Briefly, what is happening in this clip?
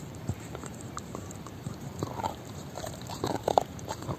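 A dog chewing a raw beef brisket rib bone, gnawing and crunching with its teeth, with sharp cracks of bone.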